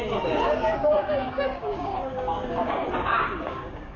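Chatter of several people talking at once close by, with overlapping voices.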